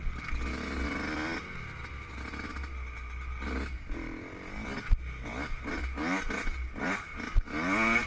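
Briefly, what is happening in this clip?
Yamaha YZ125 two-stroke single-cylinder dirt bike engine revving up and down repeatedly while being ridden over a rough dirt track. Frequent knocks and rattles are heard over the bumps.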